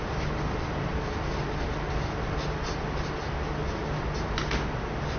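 Pencil writing on grid paper: light, short scratching strokes over a faint steady low hum.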